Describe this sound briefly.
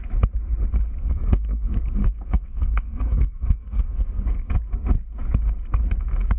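Wind buffeting hard on a board-mounted action camera's microphone while a kitesurfing surfboard planes fast over choppy water, with water rushing and spraying past and many sharp knocks and splashes from the board hitting chop.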